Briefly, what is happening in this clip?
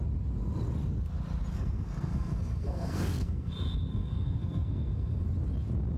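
Wind buffeting the microphone and a motorcycle's engine running as it rides along a road: a dense, steady low rumble.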